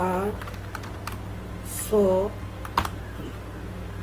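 A few light clicks, the sharpest about three seconds in, over a steady low hum.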